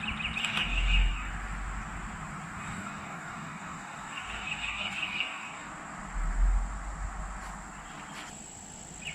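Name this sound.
animal call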